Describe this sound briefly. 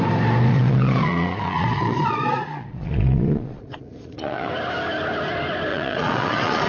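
DeLorean sports car from the film soundtrack driving around, its engine rising and falling in pitch as it passes, with tyre squeals.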